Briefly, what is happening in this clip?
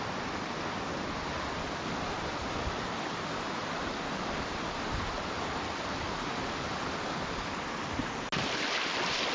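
Steady rush of a river or stream.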